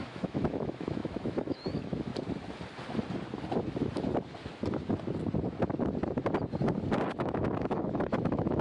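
Off-road vehicle driving over a loose rocky lakebed: a steady running noise with constant rattling and clicking from the stones and the vehicle jolting over them, with wind buffeting the microphone.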